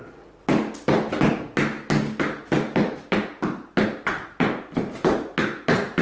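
Irish dance hard shoes striking a wooden floor in a steady rhythm of sharp clicks, about three a second, starting about three-quarters of half a second in.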